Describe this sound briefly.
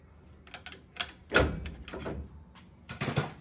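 A large adjustable wrench and other hand tools clanking and knocking against a truck's front strut and suspension parts while the bottom of the strut is worked around to line it up: a dozen or so irregular metallic knocks and clinks.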